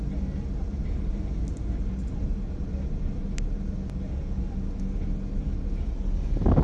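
Steady low engine and road rumble heard from inside a car moving slowly in traffic. Near the end a much louder rushing noise sets in.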